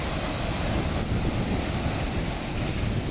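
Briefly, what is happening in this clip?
Sea surf breaking and washing over shoreline rocks, with wind buffeting the microphone as a steady low rumble.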